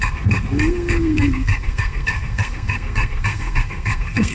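Dog panting rapidly and steadily, about six breaths a second. A faint cry rises and falls about half a second in.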